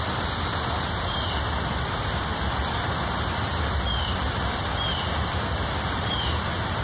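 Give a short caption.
Steady rustling hiss of wind through tree foliage.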